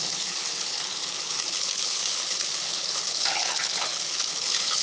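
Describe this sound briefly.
Sliced onions sizzling in hot oil in a pressure cooker as they start to sauté, stirred with a metal spoon that scrapes and clinks against the pot a few times.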